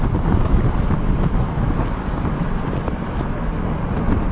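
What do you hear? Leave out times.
Wind buffeting the microphone in a moving car, a loud, rough rush over the car's road noise.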